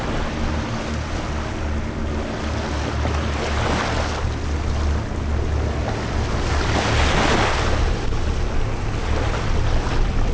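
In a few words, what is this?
propeller aircraft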